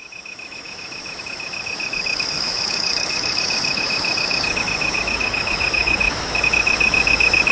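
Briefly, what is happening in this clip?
A continuous insect trill.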